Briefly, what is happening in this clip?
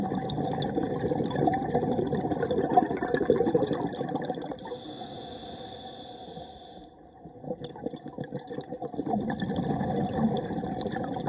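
Scuba diver breathing through a regulator underwater. Long bubbling, crackling exhales alternate with four short hissing inhales through the regulator in a regular breathing cycle.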